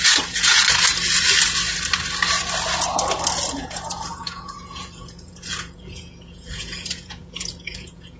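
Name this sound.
foil wrapper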